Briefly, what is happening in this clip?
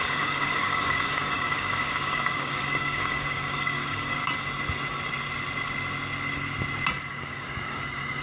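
Liquid nitrogen boiling around a lit 12-volt white LED strip submerged in a metal container: a steady fizzing hiss, with a faint steady high tone under it. The bubbling is strongest where the strip sits.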